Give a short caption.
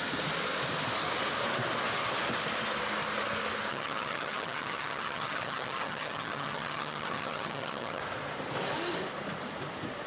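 BEMO narrow-gauge model trains running on the layout's track: a steady hissing rattle of small wheels on rails with faint clicks.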